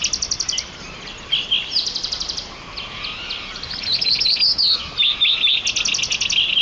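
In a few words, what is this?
songbird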